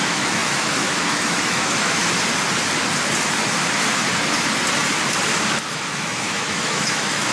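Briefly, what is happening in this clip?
Refrigerator recycling plant machinery running.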